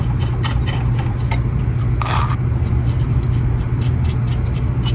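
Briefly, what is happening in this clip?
A stiff paintbrush dabbing and scraping weathering mix onto a plastic scale-model tank's suspension.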